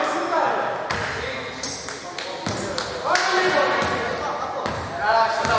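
A basketball bouncing on a hardwood court, with voices calling out, echoing in a large, nearly empty sports hall.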